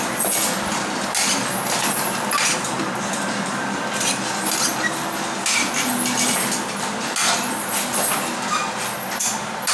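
Forearm crutches tapping on a hard stone floor as a person walks on them: irregular sharp clicks every second or two over a steady background hiss.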